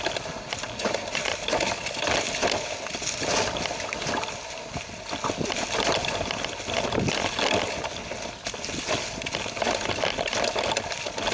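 Mountain bike riding down a rough, leaf-covered trail: tyres crunching through dry leaves, with frequent irregular knocks and rattles as the bike jolts over hidden rocks and ruts.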